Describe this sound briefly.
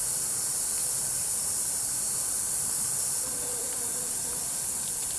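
Steady high-pitched insect chorus.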